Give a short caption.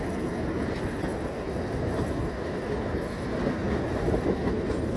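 Narrow-gauge Kalka–Shimla toy train running, heard from on board.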